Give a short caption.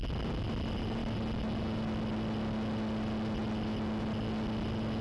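Loud, steady static hiss with a constant low hum from the audio channel of an analog 5.8 GHz FPV video link, broken by brief crackles where the radio signal glitches.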